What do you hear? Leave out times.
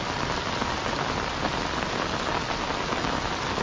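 Heavy rain falling steadily onto a flooded rice paddy, an even, unbroken hiss of drops on water.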